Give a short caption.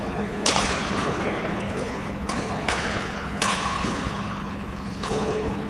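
Badminton rally.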